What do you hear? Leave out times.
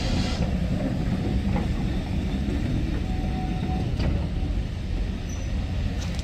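Heritage steam railway's passenger coaches rolling past along a platform, their wheels rumbling on the rails.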